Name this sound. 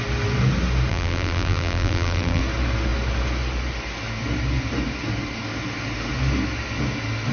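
rumble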